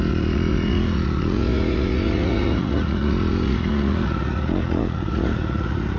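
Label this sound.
dirt bike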